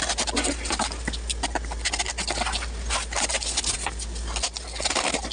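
Packing tape on a small cardboard box being slit and scraped with a pointed tool, with hands handling the box: a run of irregular light clicks and scratches, with a louder scratchy burst about five seconds in.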